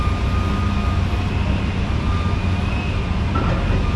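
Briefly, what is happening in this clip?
John Deere 350D LC excavator's diesel engine running under load with a steady whine, while asphalt chunks are dumped from its bucket into a steel dump trailer.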